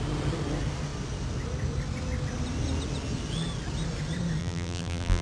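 Small quadcopter's motors heard faintly, a thin whine that rises and falls in pitch with the throttle. A brief low thump comes about five seconds in.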